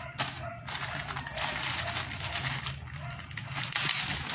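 Plastic courier mailer bag crinkling and rustling as it is handled and slit open with a utility knife, mostly from about a second in.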